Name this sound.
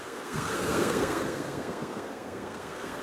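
sea waves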